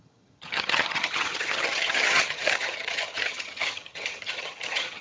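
A thin plastic Happy Meal toy bag crinkling and crackling as it is handled and torn open, starting about half a second in and dying away near the end.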